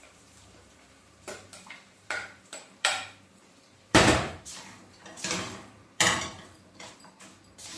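A spoon knocking and scraping cooked rice out of a glass bowl into a frying pan, then stirring it through the pan. It comes as a string of irregular sharp knocks of the spoon against the bowl and pan, the loudest about halfway through.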